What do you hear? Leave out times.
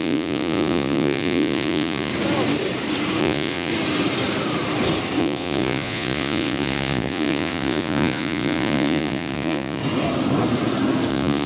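Vintage motocross bikes racing on the track, their engines revving up and down as they pass.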